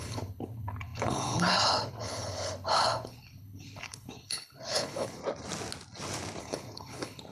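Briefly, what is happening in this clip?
A person breathing in sharply and sniffling against the burn of 2x-spicy Korean noodles, with mouth sounds between breaths.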